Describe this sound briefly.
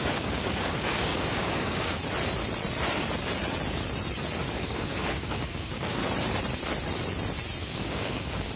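Self-blowing plasma cutter (Taiwan Power CUT40B) cutting through thick steel.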